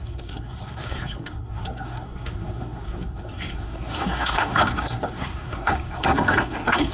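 A car radiator with its plastic fan shrouds scraping and knocking against the engine bay as it is worked loose and lifted out. Quiet at first, then several rough scrapes and rattles from about three and a half seconds in.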